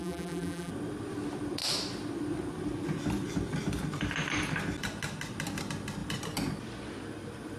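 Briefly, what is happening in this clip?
A wire whisk beating béchamel sauce in a stainless steel saucepan.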